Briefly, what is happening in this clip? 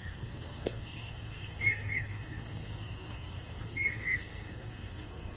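Steady high-pitched drone of insects.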